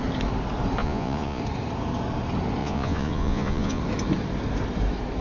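Four-wheel-drive truck driving on a sandy dirt track: a steady low rumble of engine and road noise, with a few small clicks and rattles through it.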